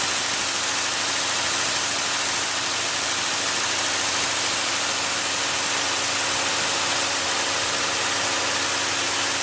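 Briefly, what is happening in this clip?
Can body welding machine starting and running.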